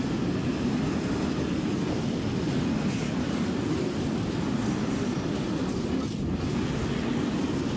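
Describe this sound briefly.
Freight train of grain hopper wagons rolling past, its wheels clattering over the rail joints.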